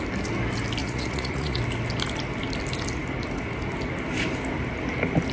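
Forks twirling and lifting saucy spaghetti, making many small wet, sticky clicks and squishes, with a sharper click near the end. A faint steady whine and hiss sit underneath.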